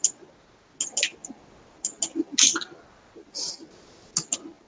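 Sparse clicking at a computer: short sharp clicks about once a second, several in quick pairs, as keys or buttons are pressed.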